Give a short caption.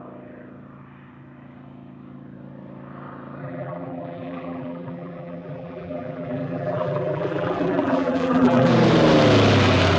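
Propeller warbirds with big radial piston engines making two low passes.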